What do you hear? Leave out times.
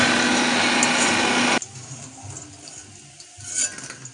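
Hot oil sizzling loudly as battered chicken pakoras deep-fry in a steel wok, with a steady hum underneath.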